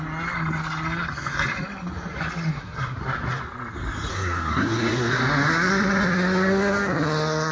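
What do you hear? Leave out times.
Rally car engine running hard.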